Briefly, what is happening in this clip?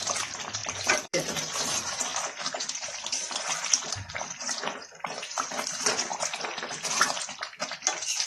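Mango pickle in jaggery syrup bubbling as it cooks down in a steel pan, with a flat spatula stirring through it and scraping the pan. Faint, with many small pops and clicks.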